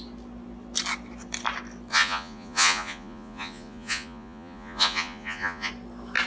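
A tuna packet being torn open and handled: a dozen or so short, sharp crinkles and crunches, unevenly spaced.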